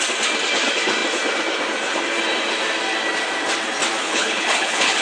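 Freight train cars (coil steel cars and tank cars) rolling past close by: a steady rattle and rumble of steel wheels on rail, with repeated clicks as the wheels cross rail joints.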